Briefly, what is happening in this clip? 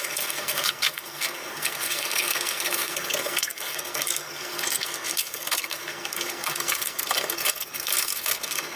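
Many small clicks, taps and rattles of plastic and metal computer parts being handled inside an open desktop PC case as connectors are unplugged and components taken out.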